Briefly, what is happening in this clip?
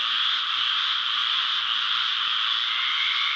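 A dense, steady, high-pitched chorus of many frogs calling together.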